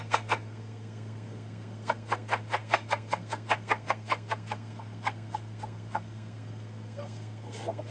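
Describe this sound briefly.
Kitchen knife cutting daikon radish on a plastic cutting board.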